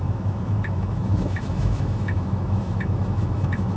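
Tesla Model 3 turn-signal indicator ticking steadily, about one tick every 0.7 seconds, over a low road rumble in the cabin.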